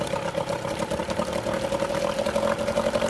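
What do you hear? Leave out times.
A 1991 Evinrude 3 hp twin two-stroke outboard running with its leg in a tub of water, on its first run after ten years in storage.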